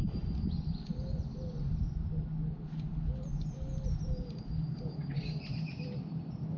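Birds singing outdoors: a pigeon coos a low, repeated phrase through most of the stretch while a small songbird gives high, falling chirps a couple of times. A single sharp knock comes right at the start.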